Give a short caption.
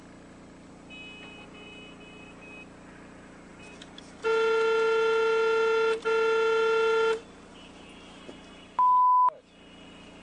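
Car horn sounding in two long blasts.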